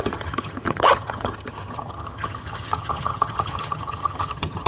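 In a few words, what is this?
squishy toy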